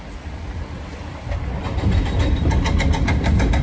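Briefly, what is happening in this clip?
Steady low rumble of road and engine noise from a car driving slowly, heard from inside the cabin.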